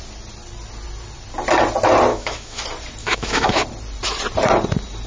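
Serving spoon scraping and knocking against the pan and a glass bowl as thick semolina halwa is spooned out: a string of short clatters about halfway through, the sharpest near the end.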